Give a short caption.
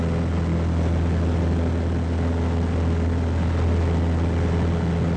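Piper PA-28-161 Warrior's four-cylinder Lycoming engine and propeller heard from inside the cabin, running at takeoff power as the aircraft lifts off and climbs away. A loud, steady drone that holds its pitch throughout.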